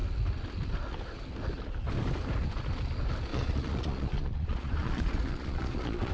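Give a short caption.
Wind buffeting the microphone over the rumble of a Giant Trance 27.5 mountain bike riding down a dirt trail, with tyres on dirt and roots and constant small rattles and clicks from the bike.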